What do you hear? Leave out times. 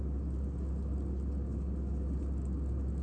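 Airbus A319-100 cabin noise in cruise flight.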